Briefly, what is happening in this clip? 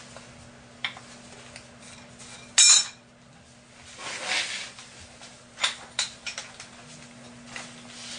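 Metal hand tools, pipe wrenches among them, clinking and knocking against a metal water pipe fitting and the tiled floor in scattered strokes.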